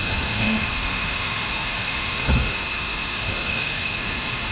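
Ryobi cordless drill spinning a step bit to clear out a pre-drilled hole, a steady high whine that picks up speed briefly at the start and then holds.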